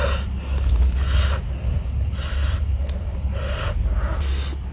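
Close-up eating noises of a man eating grilled fish by hand: chewing and breathing through the nose in short bursts about once a second.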